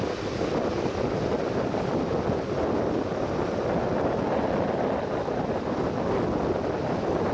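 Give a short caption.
Steady wind noise on the microphone and the wash of the sea, with the outboard motor of a small RNLI inflatable lifeboat running at speed through it.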